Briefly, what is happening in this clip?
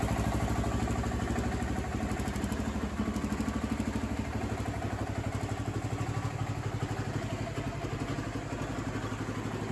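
1977 John Deere 300 garden tractor's single-cylinder, air-cooled Kohler K341AQS engine idling steadily, cold and not yet run up past idle.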